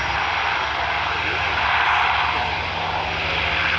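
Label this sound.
aircraft engine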